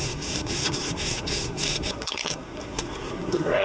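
A cloth rubbing over a van's seat base in quick repeated wiping strokes, cleaning grease off the surface with alcohol. A short cluster of sharp crackling clicks follows a little after two seconds in.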